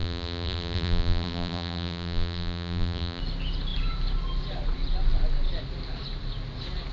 樂合里, Yuli Township - In front of the convenience store
In front of the convenience store, Birds singing, Traffic Sound
Hualien County, Taiwan, 9 October, ~07:00